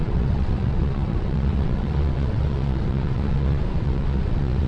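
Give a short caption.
Cabin noise of a Tesla Model 3 Long Range cruising at about 140–170 km/h. It is a steady low roar of tyres and wind, with no engine note from the electric drive.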